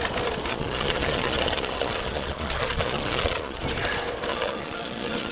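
Mountain e-bike riding downhill on a rough, stony trail: tyres crunching over stones and gravel, with the bike clattering over bumps in many short knocks.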